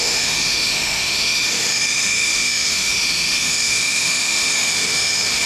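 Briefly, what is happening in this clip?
High-speed rotary polisher running with a steady high-pitched whine and hiss as its buffing pad works along a metal trim strip.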